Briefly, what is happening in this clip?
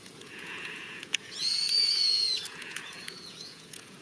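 Black kites calling.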